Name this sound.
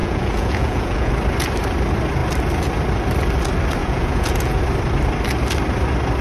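outdoor ambience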